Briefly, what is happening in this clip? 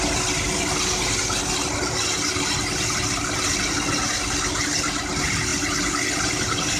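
CS280 horizontal metal-cutting band saw running and cutting through a solid round metal bar under coolant: a steady motor hum under a loud high cutting hiss.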